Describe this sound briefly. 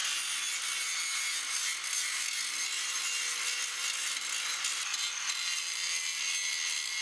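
Angle grinder with a grinding wheel grinding old welds off the steel frame rail and impact bar, a steady grinding hiss.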